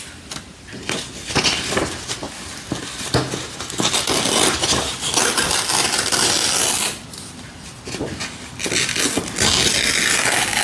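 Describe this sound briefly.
Sheet of construction paper being torn by hand, in several stretches of tearing with short pauses between them.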